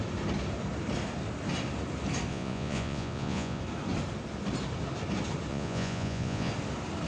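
ZBKH covered hopper freight wagons rolling slowly along the track, their wheels clicking over the rail joints about every half second over a steady rumble.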